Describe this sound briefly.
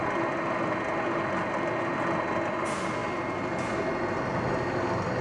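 Homogenizing emulsification mixer running: a steady mechanical hum and whine from its homogenizer and stirrer, with several steady tones.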